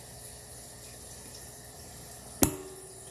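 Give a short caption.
MAP gas torch flame running steadily, a low rumble with an even hiss, as it heats gold in a crucible.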